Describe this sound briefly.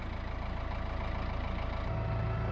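Compact tractor's diesel engine idling steadily.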